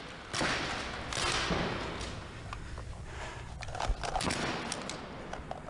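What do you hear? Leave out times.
Pump-action paintball markers firing: about half a dozen sharp single pops at irregular intervals.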